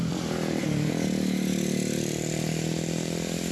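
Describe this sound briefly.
Motorcycle engines running as several motorbikes ride past on a road.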